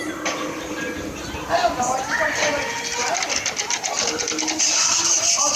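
Horror-movie trailer soundtrack played through a smartphone's small speaker: voices, with a fast patter of clicks partway through.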